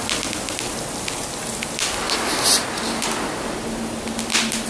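Freshly poured molten aluminum crackling and popping as it cools in the mold, sharp ticks coming quickly in the first second and then scattered. The caster thinks this bubbling comes from too much borax used for degassing. A faint steady hum sets in about one and a half seconds in.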